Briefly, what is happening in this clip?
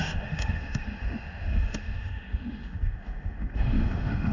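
Scuba diver breathing through a regulator underwater.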